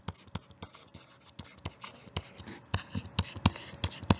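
Clicking and tapping at a computer: a string of irregular, sharp clicks, several a second, with the two loudest near the end.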